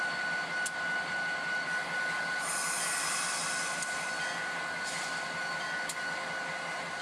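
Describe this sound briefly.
Diesel-electric locomotive idling: a steady engine hum with a constant high whine.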